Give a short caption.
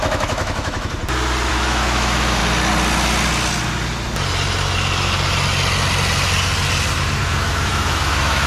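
Vintage tractor engines running as several old tractors drive past one after another, each a steady low engine note that changes as the next tractor comes by.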